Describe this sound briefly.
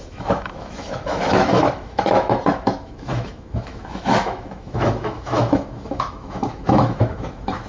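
2018 Panini Classics Football packs in their wrappers being handled: irregular crinkling and rustling with light taps as the packs are pulled from the box and stacked on the table.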